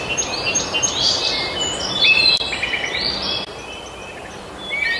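Songbirds chirping, many short high calls one after another over a steady outdoor hiss. The chirping thins out for about a second near the end, then picks up again.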